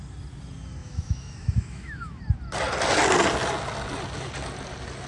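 FMS BAE Hawk 80 mm electric ducted-fan RC jet coming in to land. A faint fan whine falls in pitch. About three seconds in, a sudden loud rushing noise starts and slowly fades as the jet lands.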